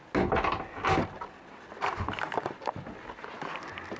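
Knocks and bumps in a small wooden yacht cabin as someone moves through it: two sharp thumps about half a second and a second in, then lighter scattered knocks.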